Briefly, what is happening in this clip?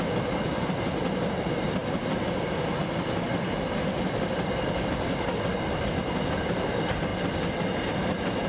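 Empty iron ore hopper wagons on a 3'6" narrow-gauge line rolling past, giving a steady wheel-on-rail noise with a faint steady high ring over it.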